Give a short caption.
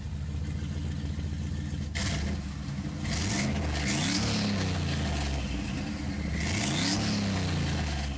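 Modified GM LS-series V8 running loud with a deep, steady rumble.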